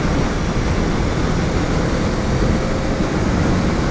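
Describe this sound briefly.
Riding wind rushing over the helmet-mounted camera's microphone, over the running engine of a Kawasaki Z650, a 649 cc parallel-twin, at road speed.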